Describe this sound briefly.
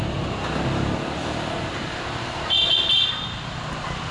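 Honda ADV 150 scooter's single-cylinder engine running through city traffic, its pitch rising and falling with the throttle over steady road and wind noise.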